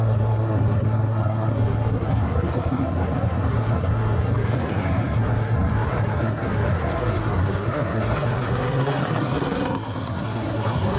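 The 14-litre V8 diesel of a 1999 Scania 144 L 530 truck running under load as the tractor unit moves off. The engine note dips briefly about nine and a half seconds in, then rises again as it pulls away.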